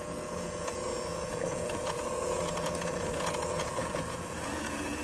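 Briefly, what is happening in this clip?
Electric hand mixer running steadily, its twin beaters churning ground pistachios into a thick cookie batter in a stainless steel bowl.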